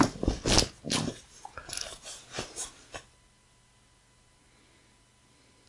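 Rustling and crackling of clothing against a leather sofa as a person shifts position, a quick irregular run of creaks and clicks lasting about three seconds that stops abruptly.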